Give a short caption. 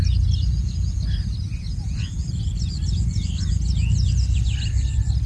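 Outdoor ambience of many small birds chirping over a steady low rumble.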